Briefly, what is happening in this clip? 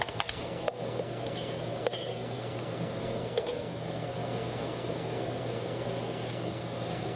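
Steady mechanical hum of commercial kitchen equipment.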